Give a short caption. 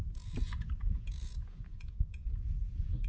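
Fishing reel being cranked, its gears and ratchet clicking irregularly over a steady low rumble.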